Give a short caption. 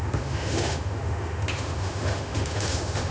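Wire whisk beating thick brownie batter in a metal bowl: repeated scraping and clinking strokes against the bowl.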